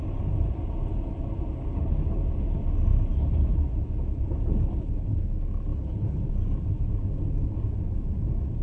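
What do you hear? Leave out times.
Passenger train running along the track: a steady low rumble of the wheels on the rails, heard from inside the carriage.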